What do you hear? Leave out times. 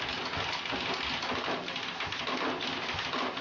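Single-cylinder diesel engine of a diesel-converted Royal Enfield Bullet being kick-started.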